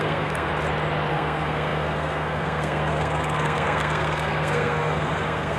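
Steady outdoor background noise: a continuous even rushing with a constant low hum under it, no change in level.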